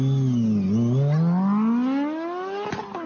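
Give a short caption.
Car engine sound revving unevenly.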